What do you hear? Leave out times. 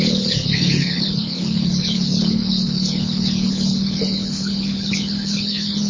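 Birds chirping over a steady low hum.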